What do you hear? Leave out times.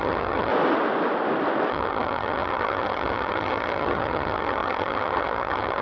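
Airflow buffeting the microphone of a camera mounted on a fast-flying RC glider, heard as a loud, steady rush.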